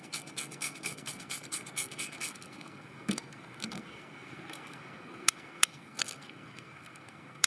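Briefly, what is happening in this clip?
Metal screwdriver tip picking and scraping in gritty sand and stone, digging a crystal out of the rock.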